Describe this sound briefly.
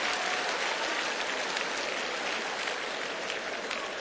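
Live audience applauding, the clapping slowly dying down.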